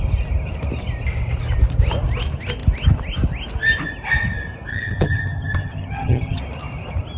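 Songbirds chirping: a fast run of short sweeping notes, then repeated clear whistled notes, with a few sharp clicks and a low rumble underneath.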